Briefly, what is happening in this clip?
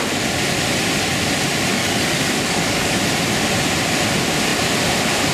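Alcantara River white water rushing through a narrow basalt gorge: a loud, steady rush that shifts slightly in level a few times.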